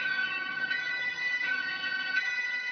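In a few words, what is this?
police siren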